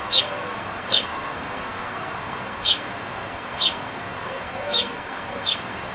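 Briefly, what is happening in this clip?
House sparrow chirping.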